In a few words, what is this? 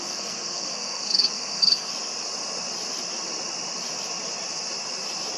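cricket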